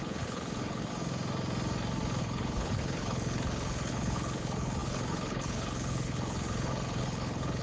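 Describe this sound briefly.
Small engine running steadily at an even speed, driving the sprayer that feeds the man's hose as he coats the fence with thinned used motor oil.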